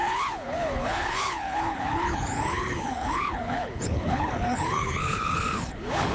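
Racing quadcopter's electric motors whining, the pitch swinging up and down constantly with the throttle. Near the end the whine drops low and quiet for a moment, then picks up again.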